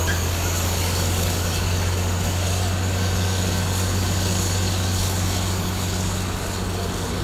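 Parking-lot tram's engine running steadily under way, a constant low drone heard from on board.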